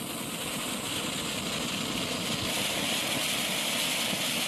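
Silver pyrotechnic ground fountain burning, a steady rushing hiss of spraying sparks that grows louder and brighter about three seconds in.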